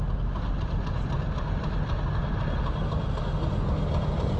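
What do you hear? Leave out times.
Diesel-hauled train on the move.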